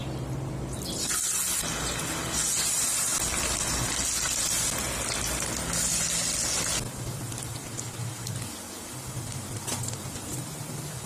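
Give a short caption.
Battered chicken feet deep-frying in hot oil in an aluminium pot, the oil sizzling and crackling.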